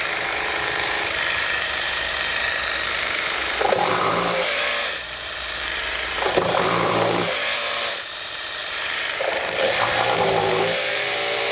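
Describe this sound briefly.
Makita barrel-grip cordless jigsaws cutting through a thick timber plank, the blade running steadily through the wood.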